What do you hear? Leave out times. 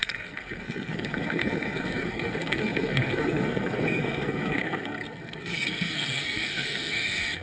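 Scuba breathing through a regulator underwater.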